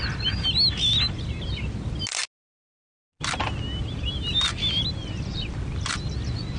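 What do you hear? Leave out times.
Small birds chirping and twittering over a steady low rumble, with a few sharp clicks.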